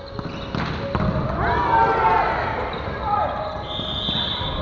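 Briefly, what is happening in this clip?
Gymnasium ambience during a volleyball game: players' voices and calls echoing in the hall, with thuds of a ball on the wooden floor.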